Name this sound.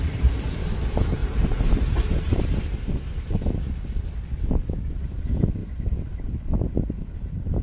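diesel locomotive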